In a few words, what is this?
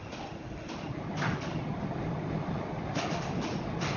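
sawmill machinery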